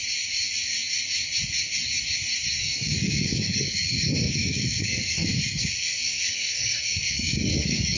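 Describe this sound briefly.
Dense, steady chorus of crickets, a high, finely pulsing shrill that carries on without a break.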